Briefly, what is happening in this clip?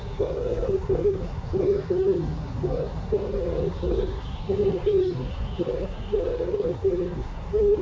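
A pigeon cooing.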